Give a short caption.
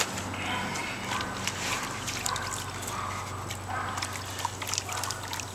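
Water sloshing and trickling as a plastic gold pan of concentrate is dipped and swirled in a tub of water, washing off the lighter material.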